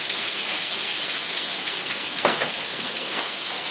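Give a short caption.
Heavy rain pouring down steadily, with rainwater spilling over clogged roof gutters in a dense, even hiss.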